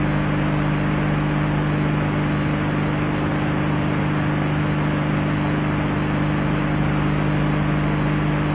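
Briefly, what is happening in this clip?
Steady electrical mains hum with constant hiss, the background noise of an old videotape recording; it does not change at all.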